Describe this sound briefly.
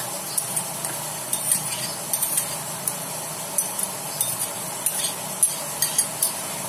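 Soaked chana dal being tipped from a bowl into a stainless-steel mixer-grinder jar, and a steel spoon scraping and clinking against the jar and bowl.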